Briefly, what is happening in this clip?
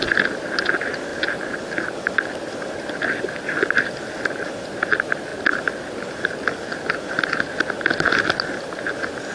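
Underwater sound picked up through a submerged camera: irregular sharp clicks and crackling over a faint steady hiss, with a few louder snaps scattered through.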